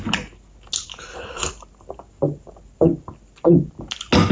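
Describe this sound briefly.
Chewing and biting on gravy-coated chicken feet and rice eaten by hand: a continuous run of short, sharp mouth noises.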